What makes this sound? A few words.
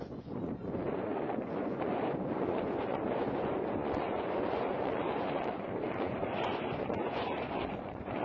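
wind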